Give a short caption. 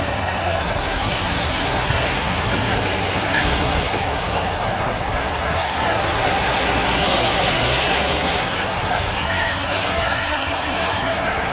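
Steady vehicle noise.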